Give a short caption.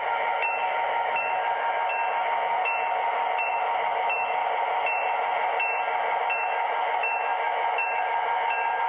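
Four MTH model EMD GP9 diesel locomotives running with their onboard diesel engine sounds at high throttle under a heavy pull.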